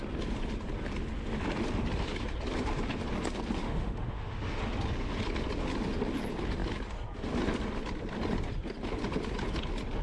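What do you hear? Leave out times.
Enduro mountain bike riding down a rough trail: a continuous rumble of tyres over rocky ground and the rattle and clatter of the bike.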